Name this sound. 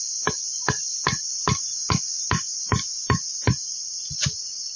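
bamboo knocking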